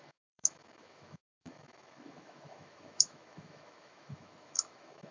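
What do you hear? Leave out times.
Computer mouse clicking.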